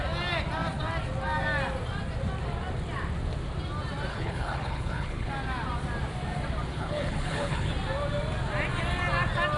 Chongqing Market, Banqiao Dist. - Traditional Taiwanese Markets
Traditional Taiwanese Markets, vendors peddling, traffic sound
Banqiao District, 重慶路290巷38號, 30 April 2017